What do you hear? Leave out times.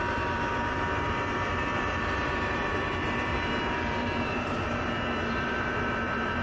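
Harrison Alpha 400 CNC lathe running under power: a steady hum with several even, high whining tones.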